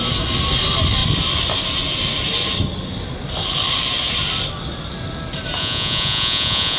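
Handheld electric angle grinder working on stone blocks: a loud, high, hissing grind in three bursts separated by two short pauses of about a second.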